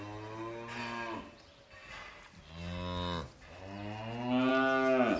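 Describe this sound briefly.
Cows mooing: three moos.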